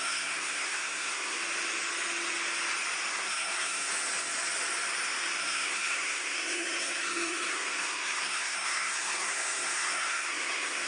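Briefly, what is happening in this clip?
Maktec plunge router running at high speed on a guide-rail sled, its bit cutting into the wood; a steady high-pitched whine and hiss.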